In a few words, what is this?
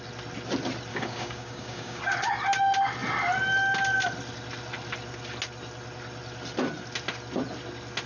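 rooster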